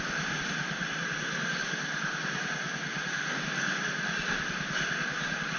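Several 1/10 scale electric 2WD touring cars racing on an indoor carpet track, giving a steady high whine and hiss. A low rumble comes in near the end.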